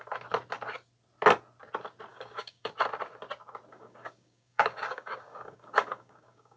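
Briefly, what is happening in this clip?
Small plastic camera accessories being handled and worked out of a cardboard box insert: scattered scrapes, rustles and clicks of plastic against card.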